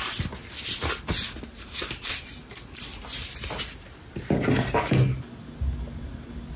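Paper folder and card rustling and sliding as they are handled, with a few sharp clicks. About four and a half seconds in, a short cluster of soft knocks with a low thud as the aluminium laptop is set down on a desk mat.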